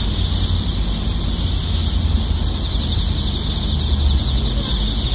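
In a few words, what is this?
insects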